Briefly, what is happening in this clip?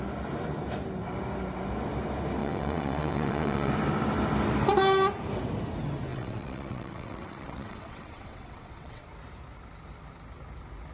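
2006 Scania P270 car transporter's five-cylinder diesel engine running as the truck drives in and manoeuvres.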